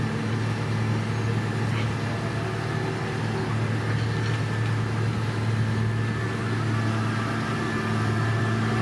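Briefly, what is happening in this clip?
Heavy diesel road-construction machine engine running steadily at a constant speed.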